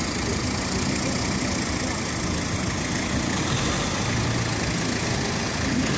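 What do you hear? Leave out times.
Road traffic at a roundabout: cars driving past and queuing.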